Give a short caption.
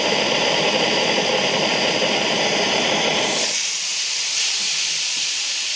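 A few sharp clicks.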